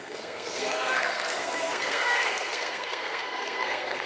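Speech echoing in a large indoor hall, with audience chatter underneath.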